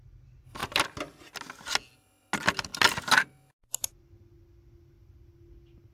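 Fast typing on a mechanical keyboard, keys clacking in two bursts of about a second each, followed by two quick clicks.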